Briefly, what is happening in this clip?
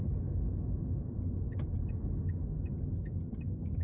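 Car interior noise while driving: a steady low engine and road rumble, with scattered small clicks and knocks.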